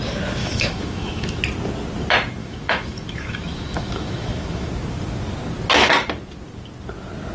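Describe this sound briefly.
Soju pouring from a green glass bottle into a small shot glass, with sharp clinks of glass and tableware.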